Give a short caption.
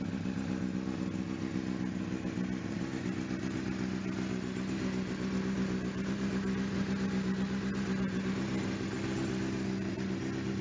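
Honda CBR600RR's inline-four engine running steadily at a constant speed through an Arrow aftermarket silencer.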